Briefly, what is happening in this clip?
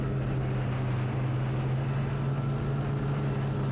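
Snowmobile engine running steadily under way.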